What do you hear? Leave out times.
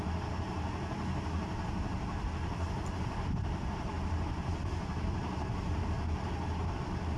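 Steady low background hum.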